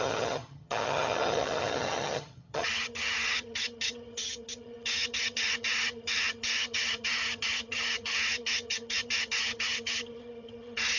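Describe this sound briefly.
Airbrush spraying paint in many short hissing bursts as the trigger is pulled and released, with a steady hum behind.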